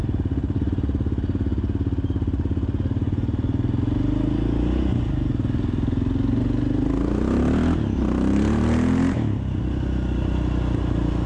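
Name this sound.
ATV engine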